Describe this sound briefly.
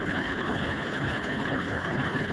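Steam train running steadily, heard from a car close behind the locomotive: a continuous loud mix of engine exhaust and wheels rolling on the rails.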